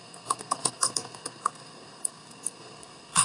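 Typing on a computer keyboard, entering a login password: a quick run of keystrokes, then two more spaced out, and one much louder click about three seconds in as the login is submitted.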